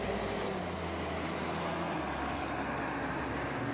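Steady motor-vehicle noise: an even rushing sound over a low engine hum that shifts pitch about two seconds in.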